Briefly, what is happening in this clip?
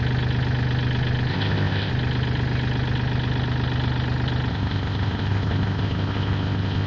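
Kubota L3608 tractor's diesel engine idling steadily, close by.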